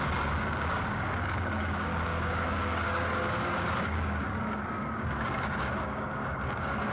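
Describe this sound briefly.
Formula Mazda race car's two-rotor Mazda rotary engine at racing speed on an in-car microphone, loud and dense.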